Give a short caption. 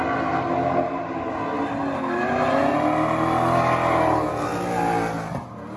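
Audi V8 engine in a BMW E30 revving hard through a drift, its pitch swinging up and down with the throttle, over tyres screeching.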